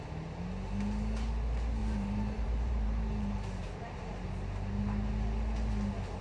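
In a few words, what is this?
bus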